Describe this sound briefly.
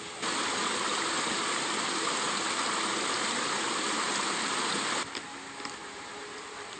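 Rushing mountain stream.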